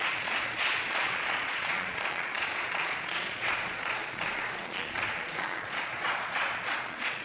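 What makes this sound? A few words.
applause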